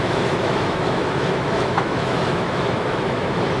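Steady road noise of a car cruising at highway speed, heard from inside the cabin: tyre and wind noise with a low engine hum.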